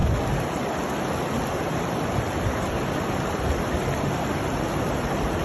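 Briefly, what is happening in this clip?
Muddy flash-flood water rushing across flat desert ground, a steady loud wash of noise, with wind gusting on the microphone as low rumbles.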